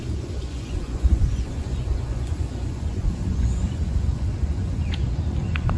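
Outdoor ambience: a steady low rumble, with a few short, faint bird chirps near the end.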